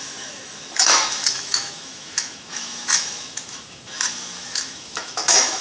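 Irregular sharp clicks and taps of wooden clothespin pieces being handled, about ten in all, the loudest about half a second in and near the end.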